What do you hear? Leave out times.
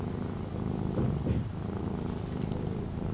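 Ragdoll cat purring steadily while being stroked, a low continuous purr of a relaxed, contented cat.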